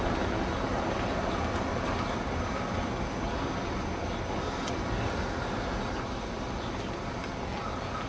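Wind buffeting the camcorder microphone: a steady low rumble with hiss and no distinct events.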